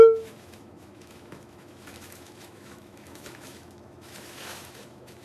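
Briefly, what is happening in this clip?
Bubble wrap rustling and crinkling in soft irregular bursts as a parcel is unwrapped and cut with scissors, over a faint steady hum.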